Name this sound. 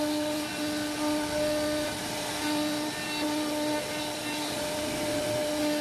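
CNC router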